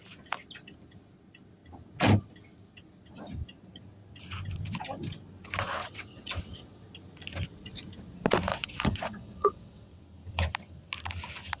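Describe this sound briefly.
Scattered clicks, rattles and knocks inside a vehicle cabin over a faint, steady low engine hum.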